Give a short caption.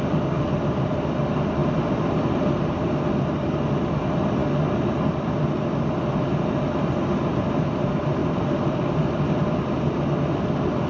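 Steady cabin noise of a Boeing 737-800 in flight: the unbroken drone of its engines and rushing airflow, with a low hum running through it.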